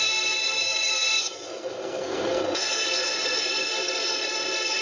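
Bandsaw running and cutting a curve in a thin wooden deck sheet: a steady whine with a bright cutting hiss. The hiss drops out for about a second midway, then comes back as the cut goes on.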